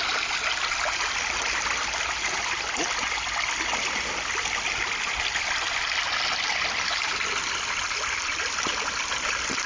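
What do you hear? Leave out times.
Shallow rocky stream rushing and trickling steadily over stones, with a few faint clicks.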